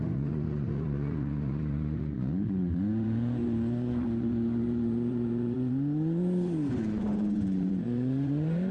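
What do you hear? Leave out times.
Turbocharged Yamaha Sidewinder snowmobile's three-cylinder four-stroke engine running under load as the sled pulls away.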